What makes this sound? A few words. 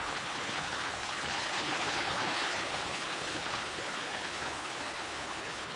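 sea waves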